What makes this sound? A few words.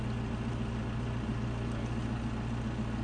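tractor engine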